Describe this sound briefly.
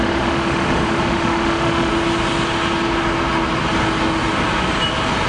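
Jet engines of a Boeing 737-800 running as the airliner rolls along the runway: a steady, loud rushing noise with a steady droning tone through most of it.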